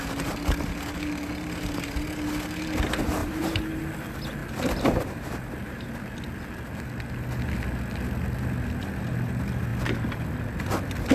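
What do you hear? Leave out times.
Riding a bicycle along an asphalt road.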